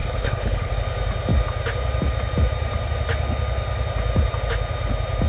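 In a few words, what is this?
UTV engine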